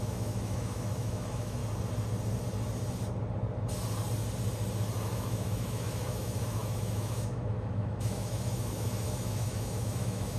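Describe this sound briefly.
Air spray gun hissing as paint is sprayed.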